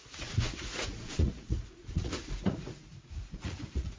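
Irregular thumps with crackling and popping of bubble wrap as someone goes down a staircase covered in it, about one to two knocks a second.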